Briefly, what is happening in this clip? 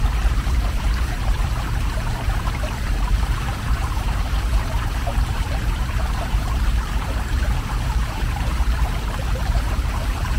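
Fountain water splashing steadily as a low dome-shaped jet falls back onto a grated basin: a constant, even rush of falling water. A low rumble runs underneath.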